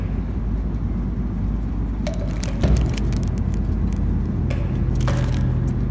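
Steady low drone of an Airbus A330 airliner's cabin in flight, with a few short bursts of crinkling as a foil ice-cream wrapper is handled, around the middle and again a little later.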